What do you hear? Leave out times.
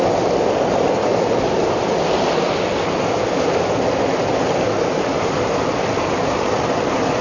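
Steady rain in a thunderstorm.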